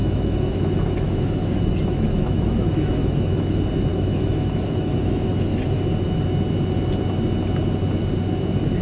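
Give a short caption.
Cabin noise of an Airbus A330-343 taxiing, heard from inside the cabin: a steady low rumble from its Rolls-Royce Trent 700 engines at low thrust, with a thin steady whine above it.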